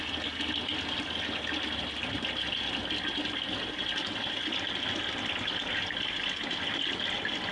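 Steady stream of very hot water running from a boiler's spigot through a PVC elbow into a plastic 5-gallon bucket, filling it.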